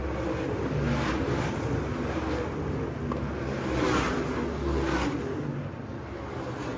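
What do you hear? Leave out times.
Supermodified race cars running laps on a short oval, their engines growing loud as the field passes and fading between passes, several times over.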